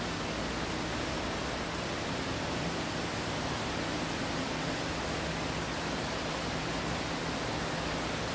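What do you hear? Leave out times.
Steady rush of water pouring from indoor water-park fountains into the pools.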